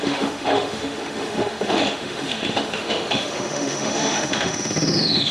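A school satchel being packed: a run of irregular knocks, rubs and clicks as things go into it. From about halfway a high whistle sets in, holds, then glides steadily down in pitch near the end.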